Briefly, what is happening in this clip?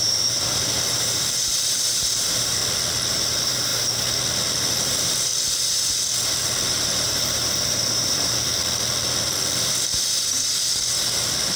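CNC milling machine rigid peck-tapping #10-32 holes in ductile cast iron.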